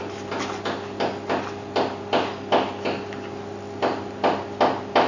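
Baking paper crinkling in short rustles, two or three a second with a brief pause midway, as hands tuck and pinch the edges of a puff pastry lid down into a lined round tin. A faint steady hum runs underneath.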